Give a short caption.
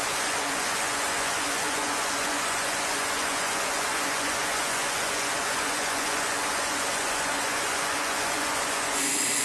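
Steady rushing noise and whine of jet engines running on an aircraft carrier's flight deck.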